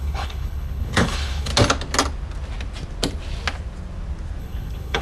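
Scattered clicks and knocks of hands working parts and hoses loose in a car's engine bay. The loudest two come about a second and a half and one and a half seconds in, with a few fainter ones later, over a low steady hum.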